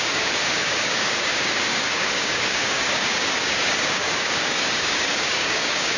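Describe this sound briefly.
Steady rushing of a flood-swollen stream.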